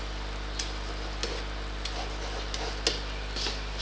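A few faint, scattered clicks of a stylus tapping on a tablet as handwriting is put on the screen, over a steady low electrical hum.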